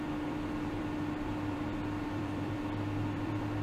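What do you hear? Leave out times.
Steady machine hum.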